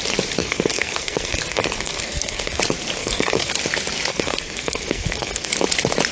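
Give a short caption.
Rain falling: a steady hiss with many close drops landing as sharp, irregular taps.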